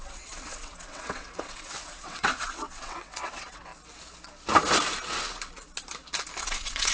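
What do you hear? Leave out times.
Trading-card pack wrapper being torn open and crinkled by gloved hands: a run of sharp rips and crackles.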